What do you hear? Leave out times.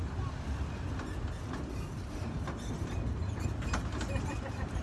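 Steady low rumble of an open-sided tourist road train driving along.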